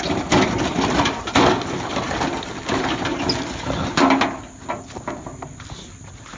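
Old rusted sheet-metal grill being dragged and pushed over dirt and grass, scraping and rattling, with several clanks, the loudest about a second in. The noise dies down about four seconds in.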